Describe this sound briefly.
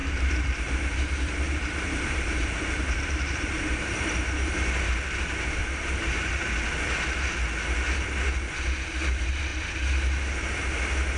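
A car driving at highway speed: a loud, steady rumble of wind and road noise with the engine's hum underneath.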